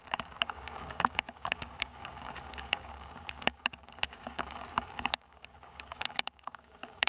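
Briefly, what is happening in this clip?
Rain falling, with drops striking close to the microphone as a dense stream of irregular sharp ticks over a steady hiss.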